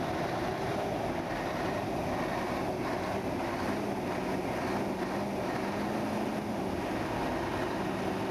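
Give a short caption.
Scania R620 truck's V8 diesel engine running at low revs close by, a steady hum whose pitch wavers slightly.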